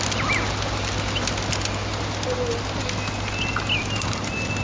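Log fire crackling in a metal fire pit, with scattered sharp pops, and a few faint bird chirps.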